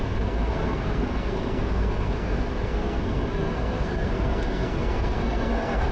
Soundscapes > Indoors
Train by night pt1 & pt2
Recorded on board the night Intercity train that was taking us from Milano Centrale station to Messina. Passengers are asleep in their bunks, the sounds of the train can be heard during a night-time journey. Recorded date: 15/06/2025 at 03:39 - 05:46 with: Zoom H1n with windscreen. Processing: no processing
freesound20, field-recording, night, indoor, ambience, train